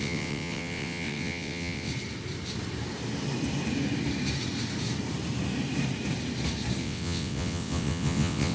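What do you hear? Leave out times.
Freight train of loaded flat wagons rolling past, wheels clacking over the rail joints over a steady low rumble.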